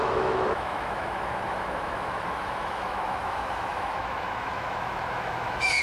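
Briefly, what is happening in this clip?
ER2T electric multiple unit approaching and slowing into a stop: rolling noise with wheels clattering over rail joints builds up, joined by a whine that falls in pitch as the train slows.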